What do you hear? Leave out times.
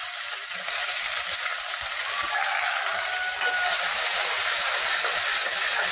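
Chopped onions frying in hot oil in an earthenware pot: a steady sizzling hiss, with the scrape and light knocks of a wooden spatula stirring them.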